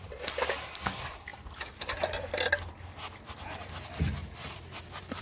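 Steel trowel scraping and smoothing wet mortar around concrete blocks, in short irregular strokes, with a louder dull thump about four seconds in.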